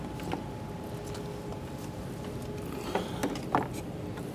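Steady workshop hum, with a few small clicks and knocks from hands handling plastic parts and a wiring connector under a car's bonnet: one about half a second in and three close together a little past three seconds.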